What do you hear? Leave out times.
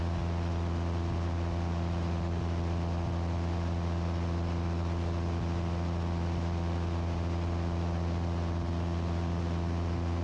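Cessna 172's piston engine and propeller droning steadily in cruise flight, a deep hum with steady overtones that holds unchanged throughout.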